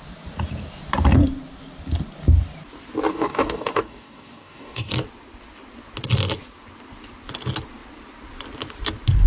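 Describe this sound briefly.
Hand work on a two-stroke engine's aluminium crankcase: irregular metallic clinks, taps and knocks as the cover and parts are handled, fitted and set down on a wooden workbench.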